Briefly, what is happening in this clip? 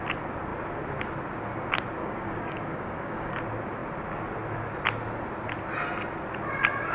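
Stickerless 3x3 plastic speed cube being turned by hand.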